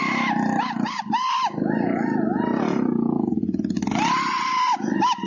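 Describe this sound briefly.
KTM Duke motorcycle engine revved hard again and again, its pitch climbing, holding flat at the top and dropping back each time, while the bike is ridden on its back wheel in a stunt wheelie.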